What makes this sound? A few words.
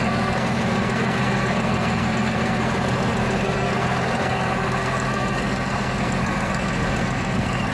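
car engine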